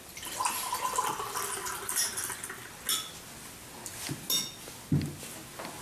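Lemonade pouring from a plastic pitcher into a drinking glass, followed by a few sharp clinks of glass and cutlery and a dull thump as the pitcher is set down on the table.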